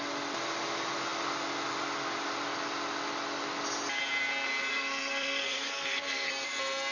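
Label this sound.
router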